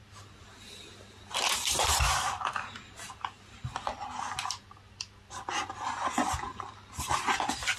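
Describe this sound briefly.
Packaging being torn open by hand.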